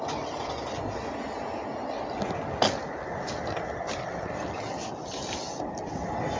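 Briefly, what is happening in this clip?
Steady low rumble of road traffic, with a few sharp clicks.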